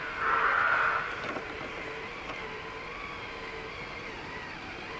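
VS4-10 RC rock crawler's electric motor and geared drivetrain whining as it drives, with a short rush of noise in the first second or so.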